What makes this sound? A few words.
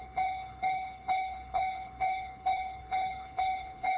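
crossing bell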